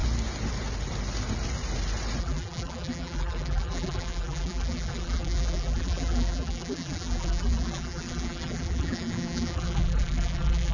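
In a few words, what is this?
rain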